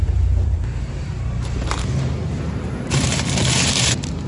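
Plastic-wrapped frozen party pizzas rustling and crinkling as they are handled on a freezer shelf, with a low rumble in the first second and a sharp knock near the end.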